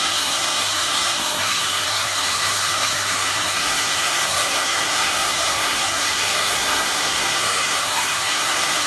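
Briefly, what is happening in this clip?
Multi-spindle CNC wood router cutting a wooden door panel: the spindles and machine run with a loud, steady rushing noise and a few faint steady tones.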